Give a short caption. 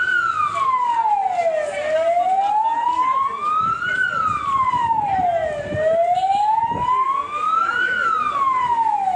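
Siren of a Moroccan Auxiliary Forces van wailing.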